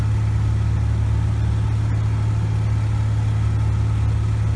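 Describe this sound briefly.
Cessna 180 Skywagon's flat-six Continental O-470 engine and propeller running steadily in flight, heard from inside the cabin as a loud, even drone.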